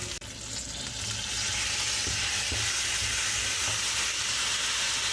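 Sliced red onions and chopped tomatoes sizzling steadily in hot oil in a stainless steel pot while a wooden spatula stirs them. The sizzle grows louder about two seconds in and then holds.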